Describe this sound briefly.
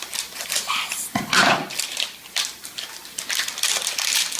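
A plastic blind bag crinkling and rustling as it is cut with scissors and pulled open.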